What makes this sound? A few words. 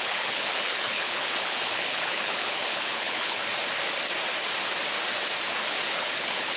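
rain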